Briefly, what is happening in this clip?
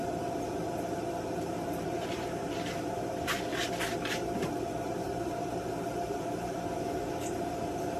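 Steady, loud machine hum with a fixed tone, engine-like and echoing in the food trailer's metal interior, from the trailer's running equipment.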